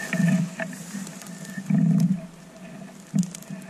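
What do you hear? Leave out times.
Muffled handling noise from a camera mounted on a hand-held compound bow: uneven low bumps and rustling as the bow is gripped and moved, with a few sharp clicks.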